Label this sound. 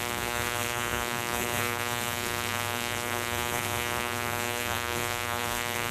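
electrical hum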